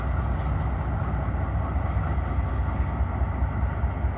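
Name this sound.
diesel locomotive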